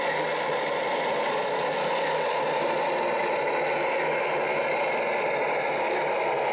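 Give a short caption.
1:16-scale RC tanks (Tiger II 'King Tiger' models) driving over gravel: a steady grinding of small electric drive motors and gearboxes, with the tracks rasping on the gravel.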